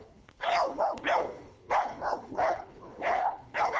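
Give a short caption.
An Indian dog barking rapidly and without pause.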